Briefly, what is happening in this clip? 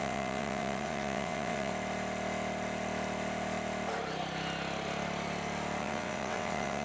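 Portable generator's engine running steadily.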